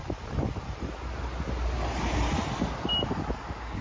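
Wind buffeting a phone microphone with a low rumble and thumps, while a vehicle passes on the road, its tyre and engine noise swelling and fading about halfway through. A brief high chirp sounds about three seconds in.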